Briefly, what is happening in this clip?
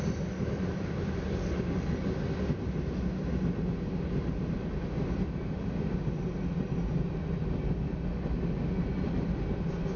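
Manifest freight train's cars rolling past at speed: a steady rumble and clatter of steel wheels on the rails, with a few brief high wheel squeals.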